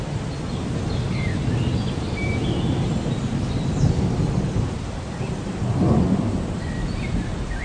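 Rain falling with a low, rolling rumble of thunder that swells about six seconds in. A few short bird chirps sound here and there above it.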